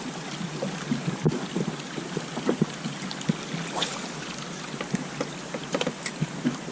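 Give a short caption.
Small waves slapping against the hull of a fishing boat.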